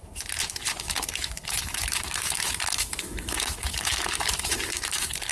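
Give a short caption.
A small plastic zip bag crinkling as gloved hands squeeze and knead it, breaking up the clumped wine cap mushroom spawn inside.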